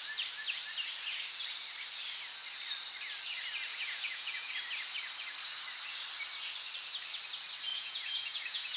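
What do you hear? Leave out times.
Birds chirping and trilling all through.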